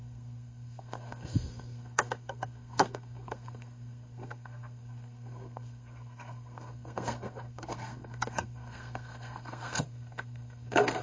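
Hands handling a product box and its white insert tray: scattered clicks, taps and scrapes as the tray is slid out and turned over, with a louder scrape and rustle near the end. A steady low hum runs underneath.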